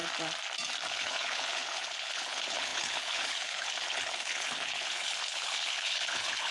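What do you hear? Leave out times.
Buffalo meat and tomato pieces sizzling steadily in a metal karahi, with a metal ladle stirring and scraping against the pan in small clicks.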